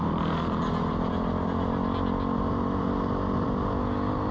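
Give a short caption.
Dirt bike engine running steadily while riding, heard from on the bike with wind noise on the microphone.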